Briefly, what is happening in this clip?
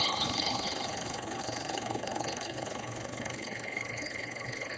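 Chinon Sound 9500 Super 8 sound projector running steadily, the even mechanical noise of its film transport and motor.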